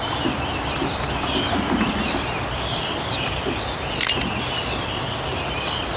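Small birds chirping over a steady outdoor hiss, with one sharp click about four seconds in.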